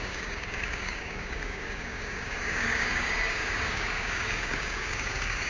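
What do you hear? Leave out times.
N-scale model train running on Kato Unitrack, heard as a steady rolling hiss and rattle through a mini camera riding on the train itself.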